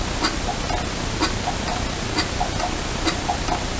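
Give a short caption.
Lister LR1 single-cylinder diesel engine turned over slowly by hand to circulate the oil, not running.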